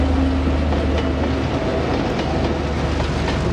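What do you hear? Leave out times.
KiwiRail DC-class diesel-electric locomotive, with an EMD 12-645 engine, passing close by at the head of a freight train.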